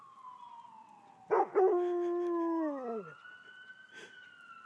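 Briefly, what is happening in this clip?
Yellow Labrador retriever howling along with an ambulance siren.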